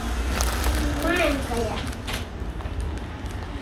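A child's voice, a short quiet phrase about a second in, with a few light knocks and rustles from children playing.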